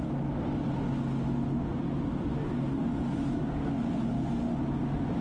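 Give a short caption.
Motorboat engines running steadily at cruising speed, a loud even drone, with rushing wind and water from the hull under way.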